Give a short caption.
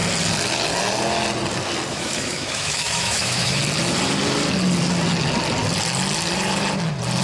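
Several demolition derby cars' engines revving up and down together, their pitch repeatedly rising and falling as the cars accelerate and back up around the arena.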